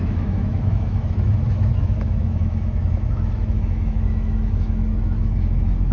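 C7 Chevrolet Corvette's V8 engine idling steadily, growing a little louder near the end.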